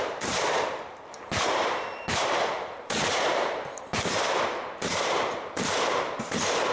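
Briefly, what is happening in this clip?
Shotgun fire.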